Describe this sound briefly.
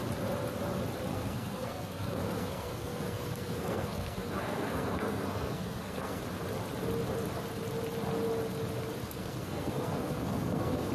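Thunderstorm.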